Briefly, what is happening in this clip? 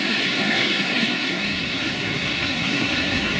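Distant diesel railcar engine droning, swelling and fading in waves as the train approaches.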